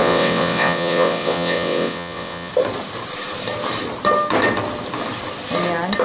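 Wooden spoon stirring and scraping chopped tomato, onion and garlic frying in hot oil in a metal pot. A steady sizzle runs under irregular scrapes and knocks of the spoon against the pot.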